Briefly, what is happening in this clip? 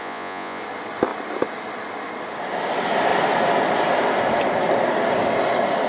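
Steady rushing of air.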